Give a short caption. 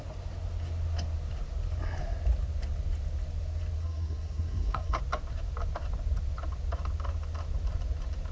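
Scattered clicks and light clatter of clamps and fittings being worked by hand while a top-mount intercooler is unbolted.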